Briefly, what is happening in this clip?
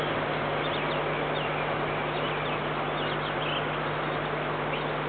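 Small birds chirping, short high calls scattered through, over a steady hiss and a low hum.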